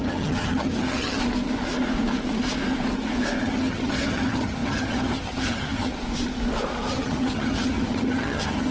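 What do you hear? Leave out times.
Mountain bike ridden along a dirt trail.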